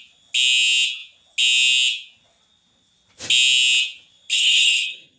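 Simplex TrueAlert 4906-9126 fire alarm horn sounding loudly in the temporal-3 evacuation pattern: a partial group of three blasts, a pause of about a second and a half, then three more blasts, each about half a second long.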